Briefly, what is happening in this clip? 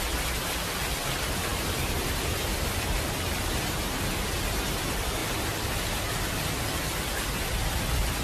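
Steady rain falling.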